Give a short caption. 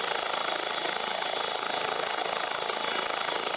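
Airbus H135 (EC135) twin-turbine air-rescue helicopter running on the ground with its main rotor turning.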